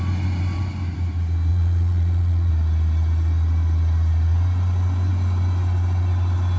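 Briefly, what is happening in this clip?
Heavy diesel engines of a wheel loader and a LiuGong 4200 motor grader running steadily under working load.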